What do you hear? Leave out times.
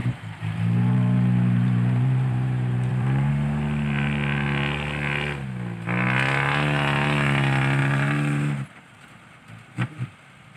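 Loaded dump truck's diesel engine held at high revs under heavy load while reversing through soft sand.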